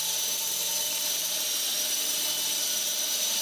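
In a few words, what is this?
RC helicopter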